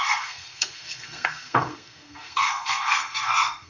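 Metal ladle stirring prawns through thick masala in a frying pan, scraping against the pan in two bouts, with a few sharp clicks where it knocks the pan.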